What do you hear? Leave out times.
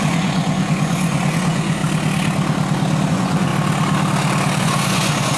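Diesel-electric locomotive hauling a passenger train past at close range, its engine running with a steady low hum, with the coaches rolling by on the rails.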